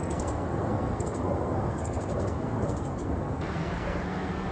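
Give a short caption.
Outdoor ambience: a steady low rumble with short high chirps repeating in small clusters.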